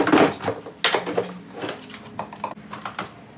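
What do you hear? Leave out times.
Cordless power tool working on a transaxle case.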